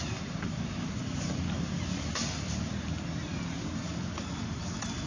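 Steady low outdoor background rumble, with a few short sharp clicks; the loudest click comes about two seconds in.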